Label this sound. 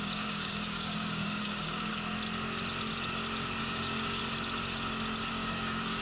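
UTV engine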